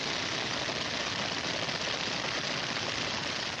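Great Lakes trainer biplane's piston engine and propeller running steadily during aerobatics, a dense, unbroken drone.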